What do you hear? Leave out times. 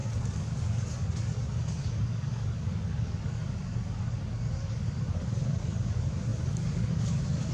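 A steady low rumble with an even hiss over it, an outdoor background noise with a few faint crackles.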